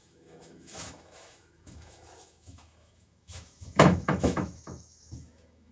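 Wooden boat-building stock being handled and set against the workbench: a quick cluster of wooden knocks about three and a half seconds in, with a brief high squeak as wood rubs, amid a few faint scattered taps.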